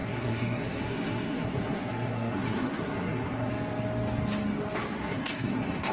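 Steady hum of factory machinery around a large metal-forming press for drawing steel gas-cylinder halves, with a few sharp metal knocks about five to six seconds in.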